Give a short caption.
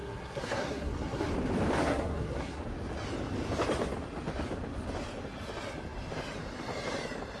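Double-stack intermodal freight train passing close by at speed: a continuous loud rumble of steel wheels on rail, with repeated clicks as the wheels cross the rail joints, swelling louder in places as the well cars go by.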